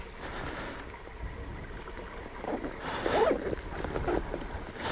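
A small forest stream trickling faintly, with a brief scuffling sound about three seconds in.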